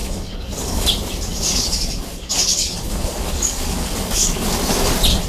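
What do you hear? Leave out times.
A flock of European goldfinches flushing from their feeding perch.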